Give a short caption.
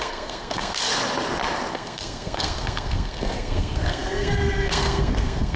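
Roller hockey play heard up close: a steady rumble of inline skate wheels rolling on the rink floor, broken by many sharp clacks of sticks and puck and thuds against the boards.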